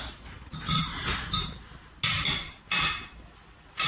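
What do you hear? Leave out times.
Metal knives and forks clinking and scraping on ceramic dinner plates while eating, several short sharp clinks at uneven intervals.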